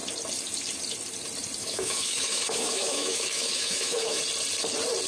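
Garlic sizzling in hot oil in a pot; about one and a half seconds in, sliced red onion is scraped in off a plastic cutting board and the sizzle grows louder. A spoon clicks against the board a few times.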